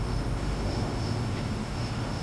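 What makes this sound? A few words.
cricket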